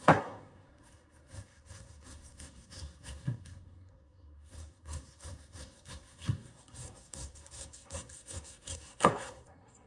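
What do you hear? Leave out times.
A large kitchen knife slicing the rind off a whole pineapple: the blade rasps and saws through the tough skin.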